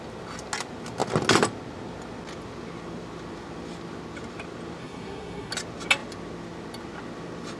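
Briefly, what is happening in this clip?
Scattered small clicks and metallic clinks of pliers, a soldering iron and wire leads being handled.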